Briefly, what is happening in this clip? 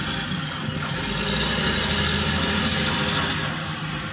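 Large Caterpillar wheel loader's diesel engine running under load as the machine drives, putting out dark exhaust smoke.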